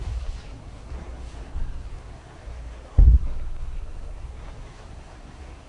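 Low rumbling handling noise on the microphone, with two dull thumps: a short one about one and a half seconds in and a louder one a little later that fades away slowly.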